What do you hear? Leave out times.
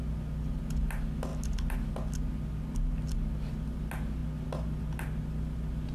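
Irregular clicks of a computer mouse and keyboard, some in quick pairs and threes, with a steady low hum beneath.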